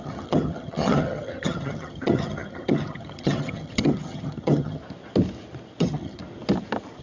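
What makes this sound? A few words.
dog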